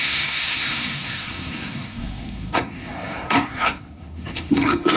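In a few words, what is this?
pressure cooker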